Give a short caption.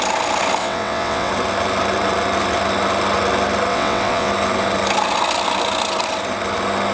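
Drill press running with a steady motor hum while a Forstner bit bores into wood, with two louder stretches of cutting: two test holes.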